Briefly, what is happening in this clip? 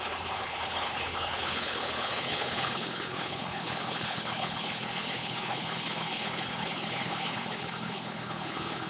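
Porsche 911 Turbo's flat-six engine idling steadily.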